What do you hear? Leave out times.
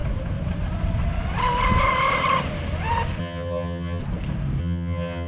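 Electric RC speedboat with a 3660-size 2600 kV brushless motor on a 4S battery, running across the water.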